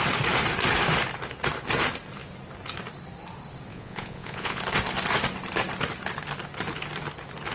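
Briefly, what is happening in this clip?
Plastic bag of frozen chips crinkling as it is handled and cut open with scissors. The crinkling comes in bursts.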